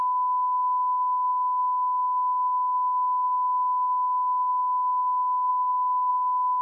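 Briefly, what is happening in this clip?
Continuous 1 kHz line-up reference tone, the pure test tone played with colour bars at the head of a broadcast tape for setting audio levels. One steady, unwavering pitch.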